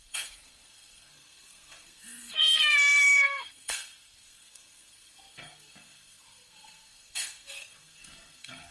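A domestic cat gives one loud meow about two and a half seconds in, lasting about a second and falling slightly in pitch. A few brief clicks and scuffs sound around it.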